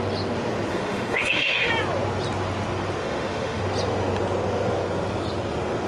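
A tabby cat gives one loud, wavering yowl of just under a second, about a second in, its pitch sagging at the end. It is the cry of a cat in a confrontation, with one cat pinning the other, who lies on her back.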